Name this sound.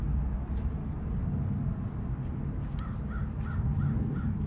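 bird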